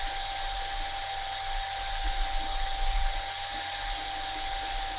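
Room tone: a steady, even hum with a single held mid-pitched tone over a low rumble, and a short low thump right at the start.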